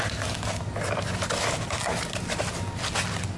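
Irregular light clicks and scrapes of hands working a motorcycle battery in its foam wrap out of its plastic tray.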